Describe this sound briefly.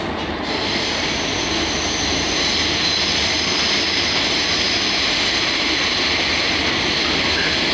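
Train running noise heard from inside the carriage.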